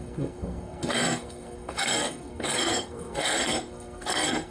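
Cast aluminium bell of a Nathan M-5 locomotive air horn being screwed onto the horn by hand: five rasping metal-on-metal scrapes of the threads, one every turn of the wrist, about one every 0.8 s, each with a slight ring.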